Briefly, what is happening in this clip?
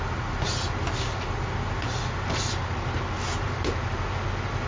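Boxing gloves striking focus mitts during pad work: a few sharp smacks.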